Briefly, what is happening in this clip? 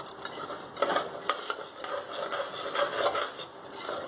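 Steel slotted spoon stirring and scraping masala paste and freshly added yogurt as it sizzles in hot ghee in a pressure cooker, with frequent clicks and scrapes of the spoon against the pot.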